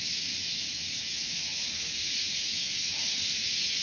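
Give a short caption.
Dense, continuous chattering din of thousands of white-cheeked starlings gathering at a roost, blending into one steady high-pitched hiss.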